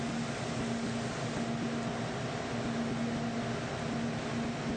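Climate-control machinery of a warm, humid rearing room running: a steady mechanical hum with a constant low droning tone.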